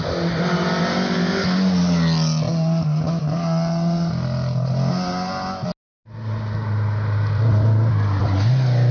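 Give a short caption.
Historic rally cars passing at speed, their engines revving up and dropping back with each gear change. There are four separate passes, each cut off abruptly.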